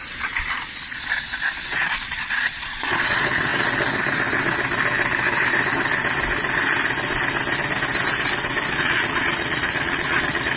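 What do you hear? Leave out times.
Wilesco D48 twin-cylinder oscillating marine steam engine running fast on live steam: a quick, even stream of exhaust chuffs over a steady steam hiss, with a light mechanical rattle.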